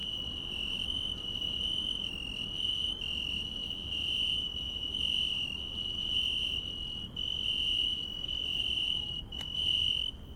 Alšova, Židlochovice, Czechia - Oecanthus Pellucens in Zidlochovice
Oecanthus Pellucens, it is a typical insect in this town. It creates a typical summer soundscape of this area. This recording shows night chorus of oecanthus pellucens.